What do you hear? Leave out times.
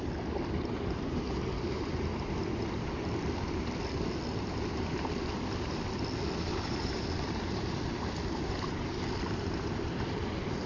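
Steady wind rumble on an action camera's microphone, over river water lapping at the bank.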